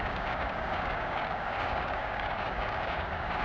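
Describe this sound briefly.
Steady road rumble and hiss of a moving car, keeping an even level throughout.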